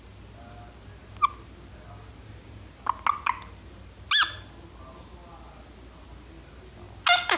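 Indian ringneck parrot giving a few short chirps and squeaks: a soft one about one and a half seconds in, a quick cluster around three seconds, a louder rising-and-falling chirp at about four and a half seconds, and two sharp calls near the end.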